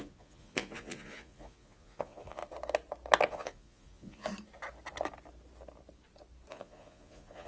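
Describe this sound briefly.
Plastic hinge cover on a Samsung fridge freezer door being handled and pressed down over the hinge wiring.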